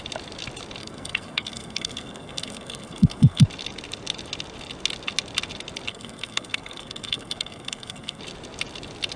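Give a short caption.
Underwater ambience over a shallow rocky seabed: a steady crackle of many tiny clicks.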